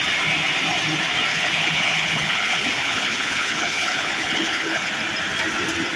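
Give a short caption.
Model trains running on a layout: a steady whir of small electric locomotive motors and wheels rolling along the track.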